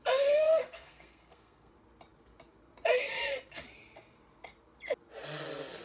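Two women laughing hard: two loud, high-pitched bursts of laughter, one just after the start and one about three seconds in, then a longer breathy laugh near the end.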